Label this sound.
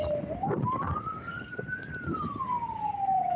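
siren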